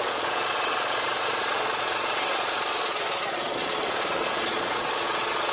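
2021 Iseki five-row rice transplanter at work in a flooded paddy, heard close up from under the machine: a loud, steady, fast mechanical rattle of its engine and planting mechanism.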